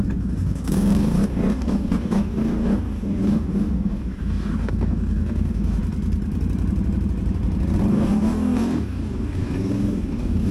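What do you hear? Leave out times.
ATV engine running under way, its pitch rising and falling repeatedly as the throttle is opened and closed, with scattered clattering knocks.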